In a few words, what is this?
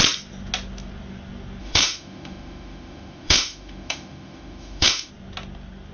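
airsoft pistol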